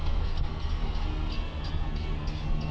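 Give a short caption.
LIRR DM30AC dual-mode locomotive approaching under diesel power, its engine a steady low drone.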